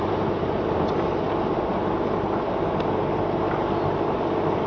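Small boat's engine running steadily while under way, a constant even hum.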